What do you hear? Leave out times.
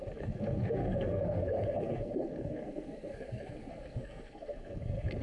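Muffled sea water sloshing and gurgling, swelling and fading unevenly.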